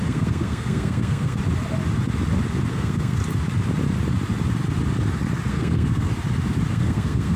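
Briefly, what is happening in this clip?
Wire whisk beating cream in a plastic tub, the wires clicking rapidly against the sides, over a steady low rumble.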